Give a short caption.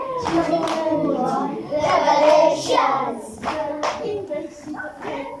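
Children clapping their hands in scattered, irregular claps over a hubbub of children's voices.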